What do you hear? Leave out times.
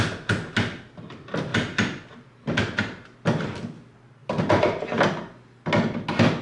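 Red Milwaukee cordless drills knocking and clattering against a plywood tool rack as they are slid into and lifted out of its slots. The knocks come in short clusters of sharp strikes, one cluster after another.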